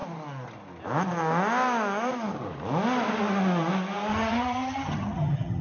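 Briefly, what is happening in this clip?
Skoda Fabia S2000 rally cars' naturally aspirated 2.0-litre four-cylinder engines revving hard, the pitch climbing and dropping again and again through gear changes and corners.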